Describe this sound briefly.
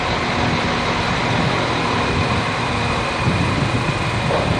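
Irish Rail InterCity diesel railcar's underfloor engines running at the platform. The rumble grows louder and heavier.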